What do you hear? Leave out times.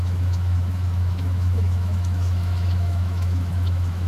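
Cutlets frying in hot oil in a kadhai: a steady sizzle with a few faint pops. Under it runs a loud, steady low hum.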